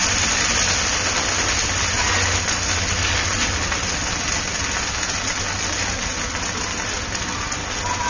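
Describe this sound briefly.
Vegetable dosa sizzling on a hot dosa pan right after being flipped, the freshly turned side frying against the pan.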